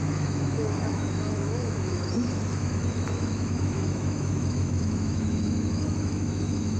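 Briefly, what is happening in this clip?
Steady high chirring of crickets over the low, steady hum of an engine running.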